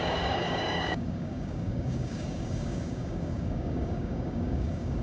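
TTC subway train at a station platform: a high-pitched whine of several steady tones over a rumble, which cuts off abruptly about one and a half seconds in, leaving a steady broad rumbling noise.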